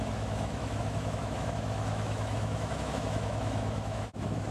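A boat's engine running steadily, a low hum under the rush of wind and water. The sound drops out for a moment about four seconds in.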